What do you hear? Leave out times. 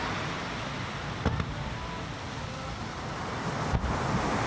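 Fireworks shells bursting.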